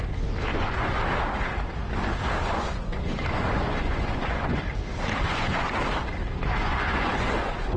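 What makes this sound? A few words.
skiing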